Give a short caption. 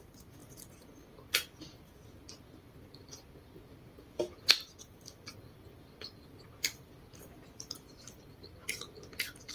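A person chewing grilled potato close to the microphone, with sharp, irregular mouth clicks and lip smacks.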